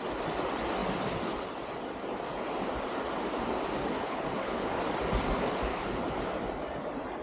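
Small waves breaking and washing up a sandy beach: a steady, even rushing wash. A few short low thumps about five and a half seconds in.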